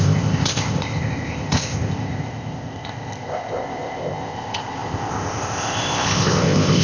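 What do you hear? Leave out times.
Hammer blows on a steel punch driving the eye hole through a red-hot axe head on an anvil, striking at irregular intervals.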